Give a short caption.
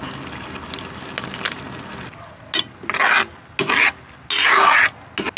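Bottle gourd pieces cooking in sauce in a wok with a faint steady sizzle.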